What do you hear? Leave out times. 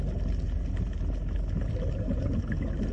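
Boat engine heard underwater.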